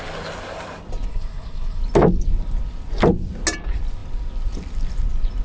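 Raw cuts of meat being moved from a metal tray into a wooden bowl: two heavy knocks about a second apart, then a lighter, sharper click.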